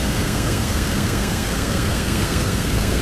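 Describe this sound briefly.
Canal water pouring over a concrete drop into whitewater below, a steady rushing noise.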